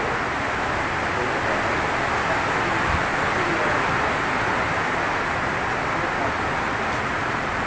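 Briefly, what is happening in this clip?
A steady, loud rushing noise that runs without a break or change.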